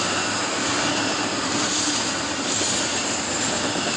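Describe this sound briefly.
A double-stack intermodal freight train led by a BNSF ET44C4 and two C44-9W GE diesel locomotives approaches and passes.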